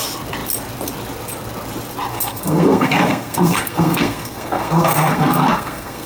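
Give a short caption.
Two dogs play-fighting.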